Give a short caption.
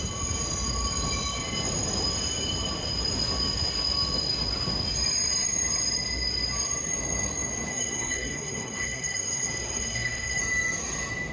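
New York City subway train running on the rails with its wheels squealing. Several high, steady squeal tones come and go over a low, continuous rumble.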